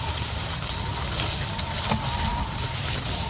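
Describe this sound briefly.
Outdoor natural ambience: a steady high hiss over a low rumble, with a few short light clicks and rustles scattered through.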